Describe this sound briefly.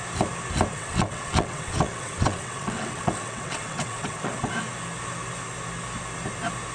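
Kitchen knife chopping garlic cloves on a cutting board.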